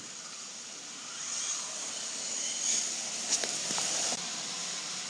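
Radio-controlled 1/16 Traxxas Slash VXL running on wet pavement: the high whine of its brushless motor with tyre hiss on the wet road, getting louder from about a second in as it comes closer.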